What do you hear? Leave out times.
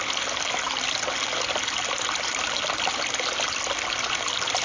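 Steady trickle of running water, an even crackling hiss that does not change.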